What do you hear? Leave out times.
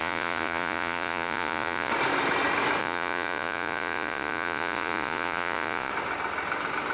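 Heavy diesel earthmoving machinery running: a steady engine drone with a fast, even pulsing.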